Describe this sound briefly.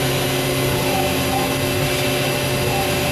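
Haas VF-1 CNC vertical machining center running, a steady hum made of several held tones.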